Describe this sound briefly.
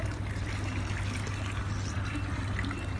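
Steady trickling and pouring of pool water over a low rumble.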